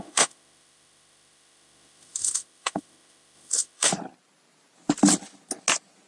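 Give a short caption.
Computer keyboard keys pressed now and then.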